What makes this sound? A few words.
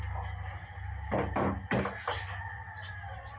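rooster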